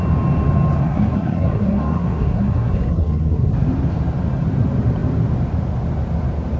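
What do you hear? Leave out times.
Boeing 737-200's Pratt & Whitney JT8D turbofan engines running as the jet taxis past.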